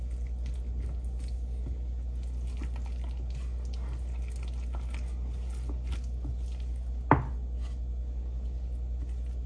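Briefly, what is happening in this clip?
Spoon stirring thick mayonnaise with chopped onion and herbs in a ceramic bowl: soft squelching and scraping.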